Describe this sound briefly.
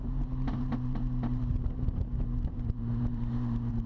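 R53 Mini Cooper S supercharged four-cylinder engine with a straight-piped exhaust, heard from inside the cabin while driving in traffic. The engine note holds a steady pitch for long stretches.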